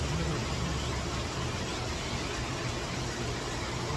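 Steady rushing noise of heavy rain and a fast, rain-swollen river.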